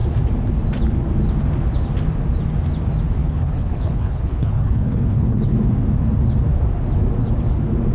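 Small birds chirping, many short separate chirps, over a steady low background rumble that grows slightly louder near the end.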